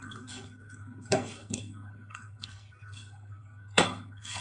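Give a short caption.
Steel ladle stirring tofu and fish balls in broth in a stainless steel pot: liquid sloshing and swishing, with a few sharp clinks of the ladle against the pot.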